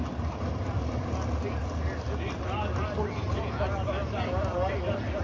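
Indistinct talking over a steady low rumble, with the voice growing clearer a couple of seconds in.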